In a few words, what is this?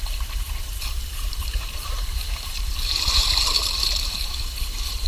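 kayak paddle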